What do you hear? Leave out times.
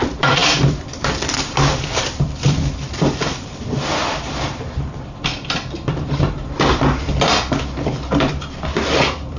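Hands unpacking a box of hockey cards: irregular knocks, clicks, scrapes and rustles of cardboard, wrapping and a metal tin and its lid being handled and opened.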